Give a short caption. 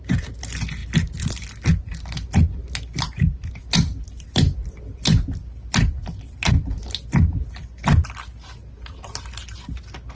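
White slime mixed with small foam beads being pressed, stretched and pulled by hand.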